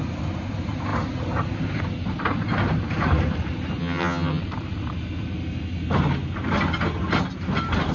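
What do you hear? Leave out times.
Caterpillar 323 tracked excavator's diesel engine running steadily under load while its bucket digs into a rocky slope.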